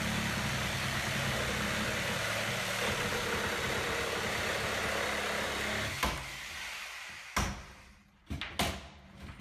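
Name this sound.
hammer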